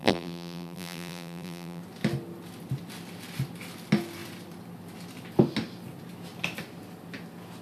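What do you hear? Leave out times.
Handling noise.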